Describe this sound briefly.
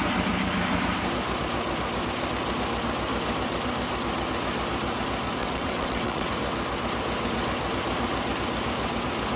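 The D-21 two-cylinder air-cooled diesel of a homemade tractor running steadily at idle with a regular low beat.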